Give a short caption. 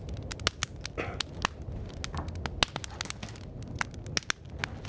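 Wood fire crackling, with frequent sharp, irregular pops as a teepee of split kindling catches and its flames grow, over a low steady rush.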